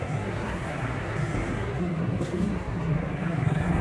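Busy street traffic: small engines of motorcycles and motor rickshaws running close by, over a general traffic hum, growing louder near the end.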